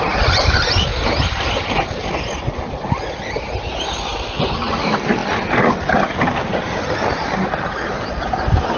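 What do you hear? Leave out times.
Brushless electric RC cars racing on a dirt track: high motor whine coming and going as they pass, with tyres scrabbling on dirt and gravel and a few sharp clicks.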